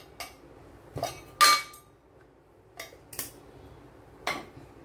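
A small stainless-steel spice container clinking and tapping: about eight short metallic knocks spread out, the loudest about one and a half seconds in with a brief ring.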